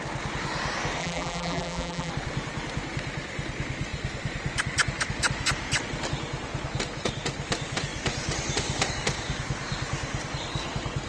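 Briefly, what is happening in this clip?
Small motorcycle engine running at low speed with an even, rapid low pulsing.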